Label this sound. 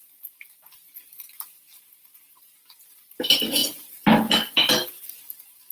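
dishes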